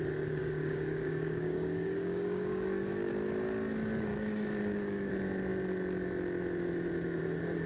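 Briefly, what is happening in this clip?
Sport motorcycle engine heard from on board at track speed, with wind rush.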